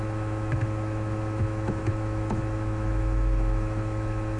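A handful of computer keyboard keystrokes as a short code is typed, over a steady electrical mains hum. A brief low rumble comes about three seconds in.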